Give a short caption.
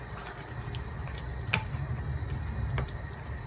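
A spatula stirring cream into thick chicken stew in a metal kadhai: scattered scraping clicks over a wet, bubbling sound.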